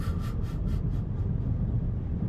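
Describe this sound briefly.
Steady low road rumble inside the cabin of a Ford Mustang Mach-E GT Performance, an electric car, at highway speed. With no engine running, the sound is tyre and road noise as the car slows from about 85 to 74 mph.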